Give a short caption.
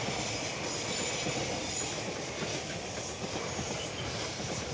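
A JR Freight container train's wagons rolling past on the rails: a steady, continuous rumble of wheels on track.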